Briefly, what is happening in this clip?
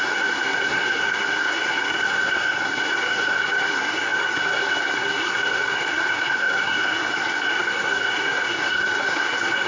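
A small electric motor humming steadily, with a steady high whine over the hum.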